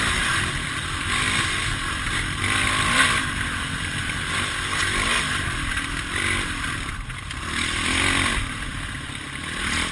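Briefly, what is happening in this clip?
Dirt bike engine running under way and revving up and down, heard from a camera on the bike, with the clatter of the bike over the trail.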